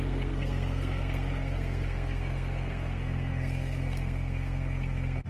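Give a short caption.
John Deere 2305 compact tractor's three-cylinder diesel engine running steadily.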